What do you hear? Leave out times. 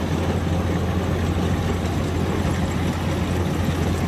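Kubota DC-105X combine harvester running steadily while cutting ripe rice: a loud, even diesel engine hum with the machine's harvesting gear working.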